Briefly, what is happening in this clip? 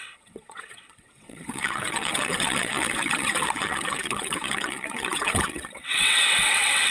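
Scuba regulator breathing underwater.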